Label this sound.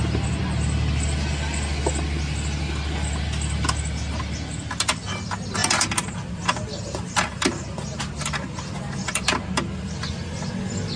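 air filter housing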